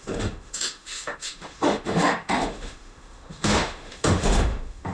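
A screwdriver prying a cheaply made cabinet box off a wall: a string of wooden knocks and creaks, with a loud crack about three and a half seconds in and a heavier, deeper knock soon after.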